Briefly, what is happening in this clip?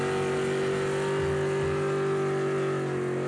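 A pickup truck's engine held at high revs while its rear tyres spin in a burnout.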